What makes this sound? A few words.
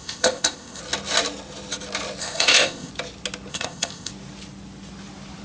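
gobo holder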